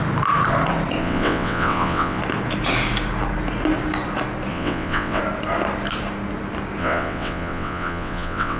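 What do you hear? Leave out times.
Close-miked biting and chewing of baked clay diya pieces: a few sharp crunches and snaps.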